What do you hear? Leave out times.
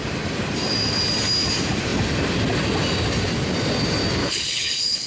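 Tank cars of a freight oil train rolling past close by: a steady rumble of steel wheels on the rails, with high-pitched wheel squeals that come and go.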